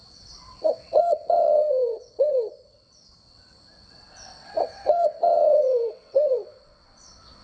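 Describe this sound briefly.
Spotted dove cooing.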